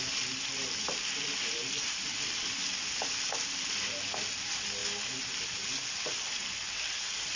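Sliced red and orange bell peppers and onion sizzling as they fry in a skillet, stirred with a spoon that taps against the pan about six times.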